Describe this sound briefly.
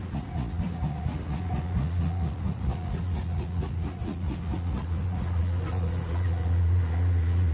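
Steam locomotive passing close at low speed.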